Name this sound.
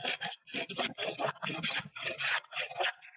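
hand plane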